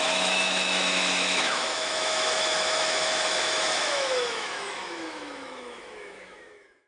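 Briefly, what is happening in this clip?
Dyson DC24 upright vacuum cleaner running.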